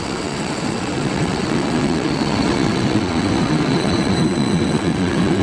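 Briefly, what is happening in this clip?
ÖBB night-train passenger coaches rolling steadily past on the track, with a continuous rumble and thin high wheel squeals that drift in pitch.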